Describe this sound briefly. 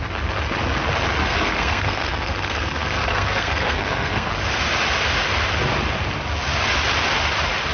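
Aerial fireworks going off in a dense, continuous barrage: many overlapping bangs and crackles over a steady deep rumble.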